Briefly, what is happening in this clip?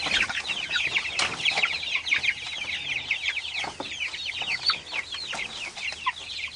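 A flock of young meat chickens peeping continuously, many short, high calls overlapping, as they feed on sprouted grass.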